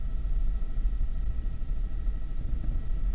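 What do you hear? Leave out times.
Helicopter engine and rotors heard from inside the cabin in steady cruise: a loud, deep rumble with a steady high whine riding over it.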